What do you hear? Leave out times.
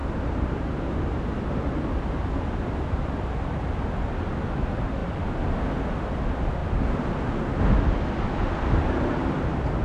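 Steady rushing of the 9/11 Memorial reflecting pool's waterfalls, water pouring down the walls into the pool, swelling louder a couple of times.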